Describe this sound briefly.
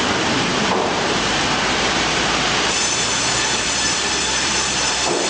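Tandem vertical log bandsaws running and cutting a log as a hydraulic log carriage feeds it through: a loud, steady hiss of sawing.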